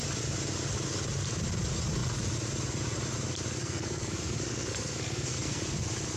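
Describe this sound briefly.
Motor vehicle engine running steadily, a continuous low drone.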